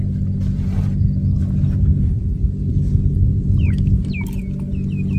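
An engine running steadily with a low hum, and a bird giving several short chirping calls about three and a half seconds in.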